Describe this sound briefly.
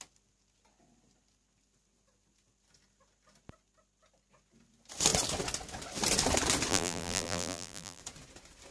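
Teddy pigeons in a loft.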